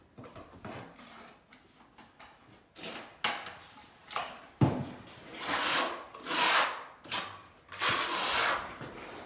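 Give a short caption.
Notched trowel scraping thinset tile mortar across a concrete floor in repeated strokes.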